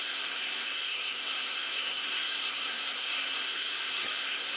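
Electric mixer with a wire whisk attachment running steadily at high speed, whipping royal icing in a stainless steel bowl: a high motor whine over a steady whirr.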